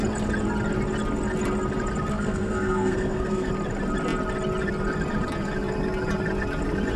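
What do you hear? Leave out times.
A steady droning hum of several held tones over a hiss, with no beat or strikes.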